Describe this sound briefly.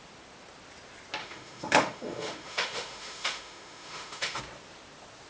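Irregular small clicks and light knocks, about ten of them.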